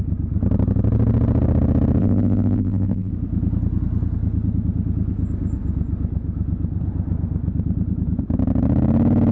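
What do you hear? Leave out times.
Triumph Scrambler 1200 XC's parallel-twin engine running as the bike rides at low speed.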